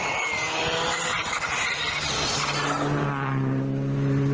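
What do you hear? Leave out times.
Rally car driving hard past on a snow-covered special stage. The engine note rises as it approaches, holds high and steady.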